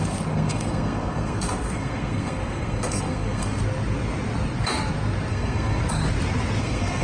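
Light clatter of small condiment cups and metal spoons being handled on a serving counter, with two sharp knocks about five and six seconds in, over a steady low rumble.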